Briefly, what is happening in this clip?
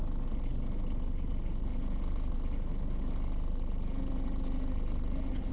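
Steady engine and road rumble inside a moving Volvo B5LH hybrid double-decker bus whose turbo has a leak.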